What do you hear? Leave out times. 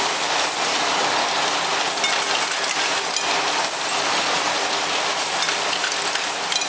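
Glass vial forming machine running: a steady hiss from its gas burners, with scattered clicks and clinks from the rotating mechanism over a faint low hum.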